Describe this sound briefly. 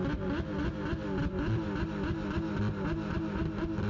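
High-performance car engine revved in quick repeated blips.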